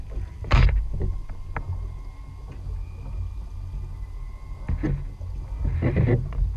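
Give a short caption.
Steady low rumble of wind and water around a small outboard fishing boat, broken by a few short hissing bursts.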